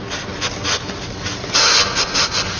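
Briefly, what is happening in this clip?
A raccoon pawing and scratching at a wire-caged bird feeder: a run of short scratchy clicks and rubs.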